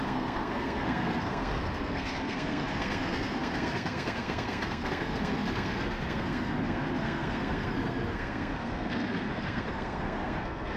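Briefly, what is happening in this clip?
Passenger express train running on the rails: a steady rumble with the clickety-clack of the wheels over the rail joints.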